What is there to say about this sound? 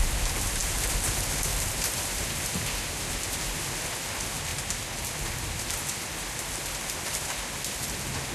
Rain Ambience Loopable With Thunder 3 Variation
ambiance, ambient, atmosphere, calm, rain, soft, softrain